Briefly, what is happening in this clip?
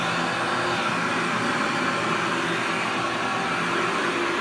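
Oxy-Dry Workhorse upright vacuum cleaner running steadily as it is pushed over carpet, pulling up dust and dried skin.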